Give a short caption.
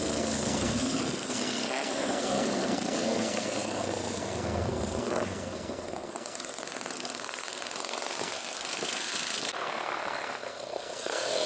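Vintage racing motorcycles running at speed as they approach and pass along the course, the engine note swelling and changing pitch as they go by.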